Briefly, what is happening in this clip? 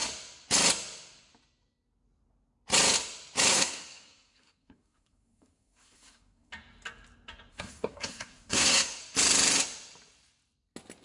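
Pneumatic impact wrench hammering on a wheel-hub bolt in a series of short bursts with pauses between them, about a dozen and a half in all. Each burst turns the bolt only a little further, so the bolt has not yet come up tight.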